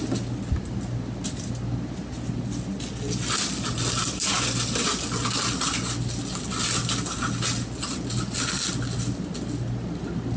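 Kitchen handling noises from someone working at the counter: scattered light clicks and rustling, the sharpest about three and four seconds in, over a steady low hum.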